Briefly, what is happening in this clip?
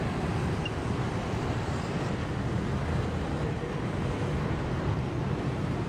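Steady wind rumbling on the microphone, mixed with the wash of river water and distant traffic.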